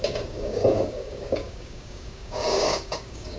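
Close handling noise: a few small knocks and clicks, the sharpest about half a second in, and a short breathy rush about two and a half seconds in.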